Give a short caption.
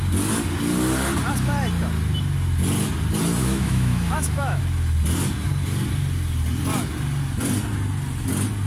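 Fiat 126's 650 cc air-cooled two-cylinder engine running close by, its pitch rising and falling repeatedly as it is revved and the car pulls away.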